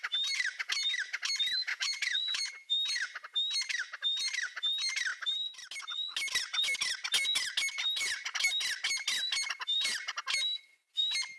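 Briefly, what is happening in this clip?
A pair of grey francolins calling loudly: rapid, repeated shrill notes in a dense run.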